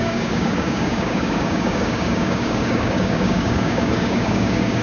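Steady background hum and hiss of store room noise, with no distinct event.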